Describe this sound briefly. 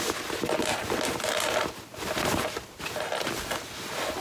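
Cotton fabric rustling and crumpling as a lined drawstring backpack is pulled right side out by hand.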